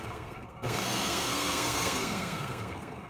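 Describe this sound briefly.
Electric food processor pulsed over and over, chopping a chunky tomato and almond pesto. Its motor speeds up and winds down with each pulse.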